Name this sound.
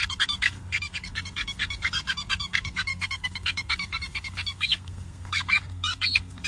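squeaky toy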